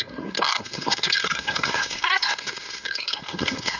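Rustling and scraping in dry leaves and brush as a roe deer carcass is dragged along the forest floor, uneven, with scattered high squeaky scratches.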